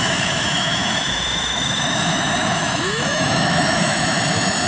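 Model turbine engine of a radio-controlled scale Aérospatiale Lama helicopter running on the ground with its rotors turning: a steady loud rush with a high whine that rises slowly in pitch.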